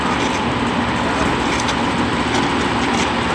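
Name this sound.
basketball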